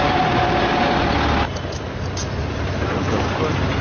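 Front-end loader's diesel engine running loud with a steady whine over a low rumble, cutting off abruptly about one and a half seconds in. A much quieter background with a few faint ticks follows.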